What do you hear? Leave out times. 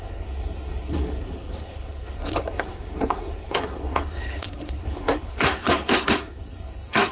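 A trading card and a rigid plastic toploader being handled as the card is slid into it: short scrapes and taps.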